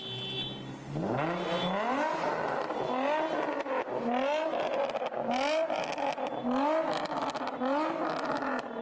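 Infiniti G35 coupe's V6 engine running steadily, then revved again and again as the car pulls out, a rising rev about once a second.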